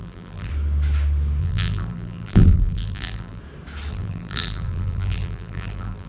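Scattered metal clinks and squeaks as a Chevrolet 350 V8 hanging from an engine crane is shifted by hand, with one sharp knock a little under two and a half seconds in, over a low rumble.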